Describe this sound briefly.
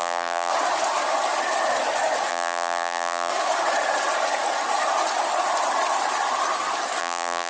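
Steady rain falling over vegetation, an even hiss that never lets up, with a constant high-pitched whine above it.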